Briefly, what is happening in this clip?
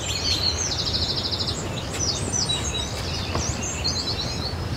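Outdoor birdsong: several birds chirping and trilling throughout.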